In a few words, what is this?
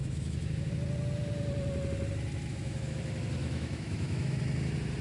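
motor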